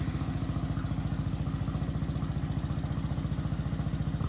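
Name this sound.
motorcycle engine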